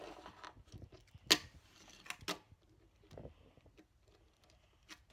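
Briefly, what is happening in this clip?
A Tech Deck fingerboard being popped and landed on a wooden tabletop: irregular sharp clacks of the board and its wheels striking the wood, some in quick pairs and clusters.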